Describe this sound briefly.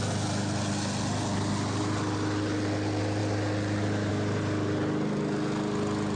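Honda HRX217 walk-behind lawn mower engine running steadily while mowing thick grass.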